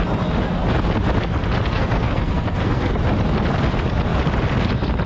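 Speedboat running at high speed: wind buffeting the microphone over the hiss and slap of spray thrown off the hull, with the engine drone underneath, loud and steady.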